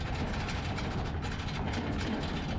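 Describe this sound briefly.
Wooden race carts rolling fast on a paved road: a continuous loud rumble of the wheels with fine clattering and rattling.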